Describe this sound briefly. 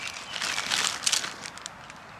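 Crinkling and crackling as tent gear is handled on a dry forest floor, ending in a quick run of clicks and rattles as the tent poles are unfolded.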